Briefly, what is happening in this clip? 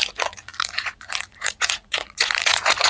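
A lollipop's plastic and foil wrapper crinkling and crackling as it is handled and torn open. The crackling comes in long stretches of rapid clicks.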